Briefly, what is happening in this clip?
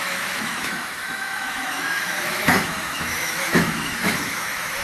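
Battery-powered ride-on toy motorcycle driving along, its electric motor whirring steadily as its plastic wheels roll over a tiled floor.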